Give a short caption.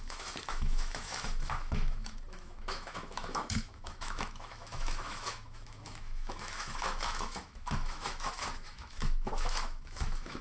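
Foil hockey card packs and cardboard hobby boxes being torn open and handled: continuous crinkling of wrappers with frequent sharp rips and rustles.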